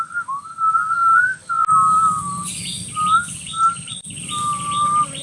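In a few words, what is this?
whistling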